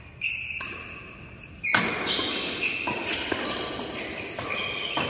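Doubles badminton rally in a large hall: sharp racket strikes on the shuttlecock and shoes squeaking on the court mat. The play starts loudly about one and a half seconds in.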